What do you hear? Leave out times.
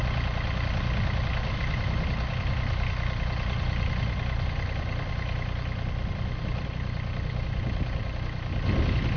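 Massey Ferguson GC2300 sub-compact tractor's three-cylinder diesel idling steadily.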